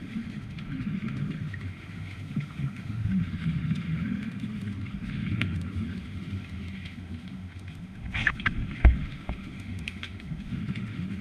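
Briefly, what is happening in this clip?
Scuba diver breathing through a regulator underwater, heard through a camera housing.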